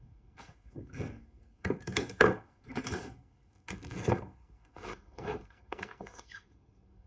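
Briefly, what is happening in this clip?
Kitchen handling noises while breakfast is made: a string of short clunks, knocks and plastic rustles as a mug, plastic food tubs and a plate are handled and set down.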